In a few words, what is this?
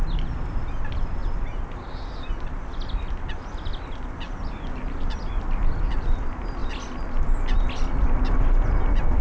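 jet airliner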